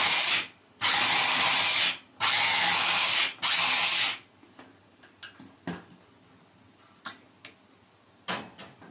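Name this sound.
food chopper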